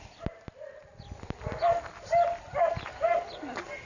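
A dog whining: a run of short, even-pitched whimpers repeated about twice a second, with a few light clicks among them.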